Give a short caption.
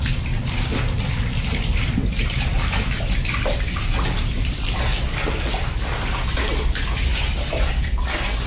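Water from a hose spraying and splashing onto a window air conditioner's compressor and condenser coil as they are washed, a steady hiss with a low hum underneath.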